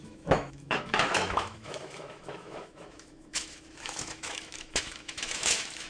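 A silicone spatula stirring stiff cookie dough in a glass bowl, with a sharp knock about half a second in. Then parchment paper crinkles and rustles as it is spread over a metal baking sheet.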